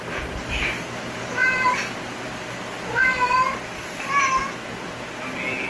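Domestic cat meowing three times, short calls about one and a half, three and four and a half seconds in, the middle one the loudest.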